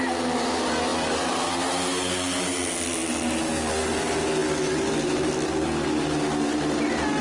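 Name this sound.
motorcycle engine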